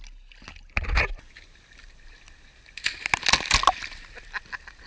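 River water sloshing and splashing right at a camera held at the surface and dipping under it, with a burst of splashes about a second in and a longer spell of splashing around three to four seconds in.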